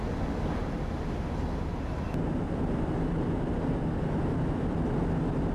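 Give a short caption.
Steady low drone of the car ferry Settsu's engines and machinery heard from the open deck.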